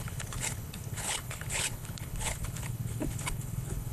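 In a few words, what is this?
knife cutting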